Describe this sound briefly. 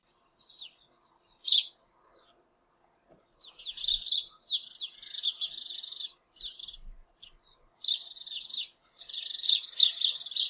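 Birdsong.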